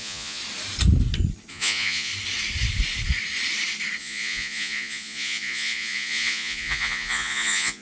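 Butane hissing from an upturned can into the fill valve of a LEXIVON LX-770 butane soldering iron as it is refilled. The hiss breaks off briefly about one and a half seconds in, with a few low bumps of handling, then runs on steadily until it cuts off suddenly about eight seconds in.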